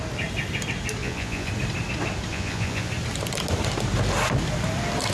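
Hands handling a cardboard box and its packaging: a few light knocks and rustles in the second half, over a faint, rapidly pulsing insect chirr in the background.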